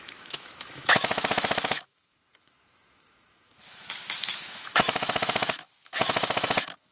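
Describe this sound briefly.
Airsoft rifle firing on full auto.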